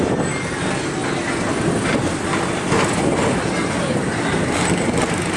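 PeopleMover ride car running along its elevated track: a steady rolling rumble with a few sharp clicks and knocks.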